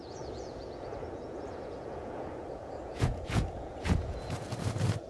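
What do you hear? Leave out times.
Forest ambience fading in.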